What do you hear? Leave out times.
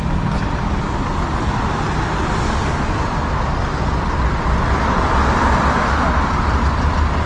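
Steady city road traffic: engines and tyres of passing cars and buses.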